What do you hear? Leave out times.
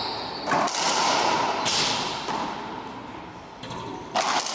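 Racquetball rally.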